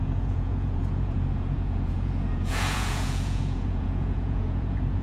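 A sharp hiss of released air lasting about a second, about two and a half seconds in, typical of a truck's air brakes, over a steady low engine hum.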